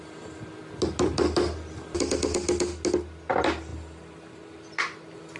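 Sharp clicks and taps of hard plastic as a blower motor's plastic cooling fan is worked onto the motor shaft: a run of about four clicks, a quicker run of about eight, a short cluster, then one last click near the end.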